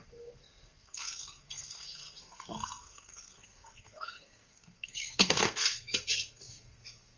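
Petrol poured from a bottle through a funnel into a chainsaw's fuel tank: a faint trickle, with a few handling knocks about five and a half seconds in.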